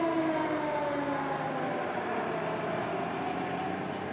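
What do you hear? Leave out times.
Fire engine sirens. First a wail falls slowly in pitch and fades as the engine drives off.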